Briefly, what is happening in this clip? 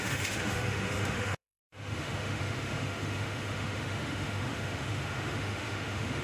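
Clinks and clatter of vegetables and a roasting tray being handled, broken by abrupt cuts to silence.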